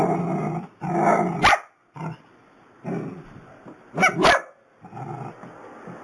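Small dogs growling, the long rough growl broken by a sharp bark a little over a second in and two more close together about four seconds in, then quieter growling.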